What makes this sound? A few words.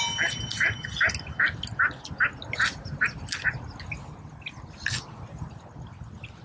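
duck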